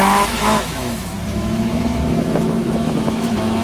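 Off-road 4x4's engine heard from inside the vehicle, revving up briefly at the start and then pulling at a steady pitch.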